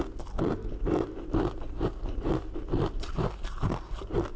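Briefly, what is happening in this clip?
Refrozen ice chunks being bitten and chewed close to the microphone: a steady, continuous run of crunches.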